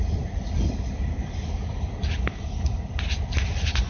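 Diesel locomotive engine idling close by: a steady low rumble, with a few sharp clacks about halfway through.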